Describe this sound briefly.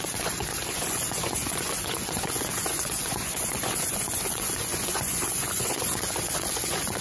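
Vegetables sizzling in a frying pan over a wood campfire, with the fire crackling and a steady patter of rain.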